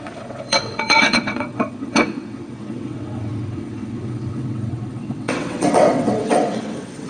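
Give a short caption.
Glass pot lid clinking against a cooking pot several times in quick succession, each clink ringing briefly.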